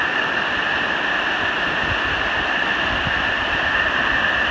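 Whitewater rapids rushing steadily over a rock ledge, an even hiss of churning water with a low, uneven rumble underneath.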